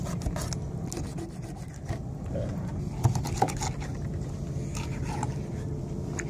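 Filleting knife scraping and clicking along the spine and rib bones of a yellowtail as a fillet is cut away, with a steady low rumble underneath.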